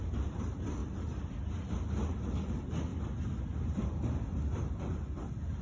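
Freight train wagons, open gondolas and container flatcars, rolling past: a steady low rumble of steel wheels on rail, with light repeated clicks from the wheels crossing the track.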